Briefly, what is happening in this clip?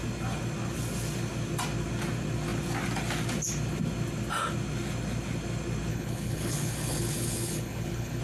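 House cats play-fighting on a carpeted cat tree: scattered short scuffs, taps and soft thumps of paws and bodies against the carpet and posts, over a steady low room hum.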